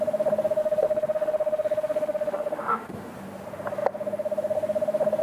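Eastern screech owl giving its trill: a rapid, even run of repeated notes on a single pitch. It breaks off about two and a half seconds in and starts again about a second later.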